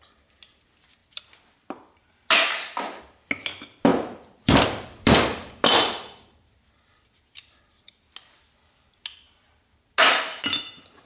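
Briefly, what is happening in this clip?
Hammer blows on metal scrap, sharp strikes coming in irregular clusters of two to four with pauses between, each ringing briefly.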